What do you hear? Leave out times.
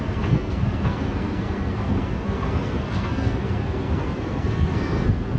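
Diesel-hauled train running, its wheels clattering over rail joints in a quick, uneven stream of clicks over a steady low engine drone.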